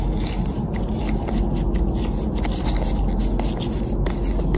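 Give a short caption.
An estrus scent stick (ConQuest VS-1) rubbed against rough tree bark: a run of dry scratching and crackling strokes over a low steady rumble.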